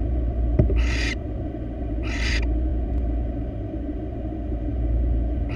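Barn owl giving short, harsh hissing calls, four of them spaced one to three seconds apart, with a single click just before the second, over a steady low hum.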